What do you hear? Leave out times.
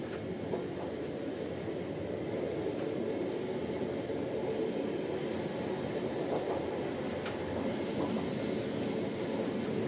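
Appenzeller Bahnen electric train running on its track: a steady rumble of wheels and running gear with a few clicks from the rails.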